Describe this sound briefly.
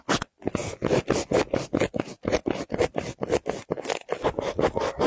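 Utility knife cutting along the seam between a basketball shoe's upper and its midsole.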